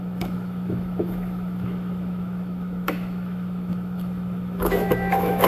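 A few faint clicks of fingers pressing on a phone's glass and case over a steady low hum. About four and a half seconds in, the Samsung Galaxy S7 Active starts its boot-up chime as it powers on with the AT&T logo.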